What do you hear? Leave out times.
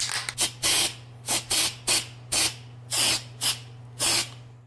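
Aerosol spray paint cans hissing in spurts: a quick run of short bursts.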